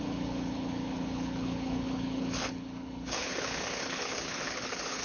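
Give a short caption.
Machinery running steadily: a motor's drone with a rough, rattling hiss over it. The hiss cuts in and out abruptly a few times.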